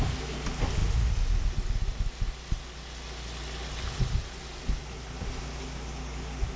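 Pieces of snapper frying in a pan of hot oil, sizzling steadily, with a steady low hum and a few low knocks and bumps.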